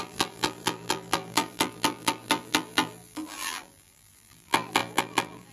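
Metal spatula chopping and scraping shaved steak on a flat-top griddle: quick, even clanks about four a second for three seconds, then a short lull and a few more strokes.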